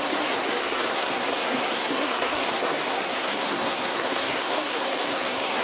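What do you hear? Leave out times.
Shallow rocky stream rushing and splashing over stones and small cascades, a steady, dense water noise.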